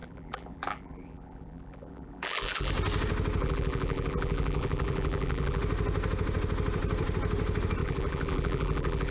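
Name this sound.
motorcycle engine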